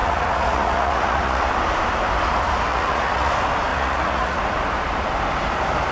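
A steady distant engine drone whose pitch sinks slowly, over a low rumble.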